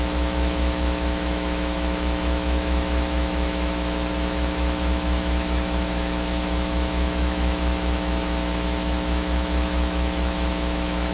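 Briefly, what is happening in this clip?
Steady electrical mains hum, a low buzz with a row of higher overtones, under an even hiss from the church's sound system or recording chain.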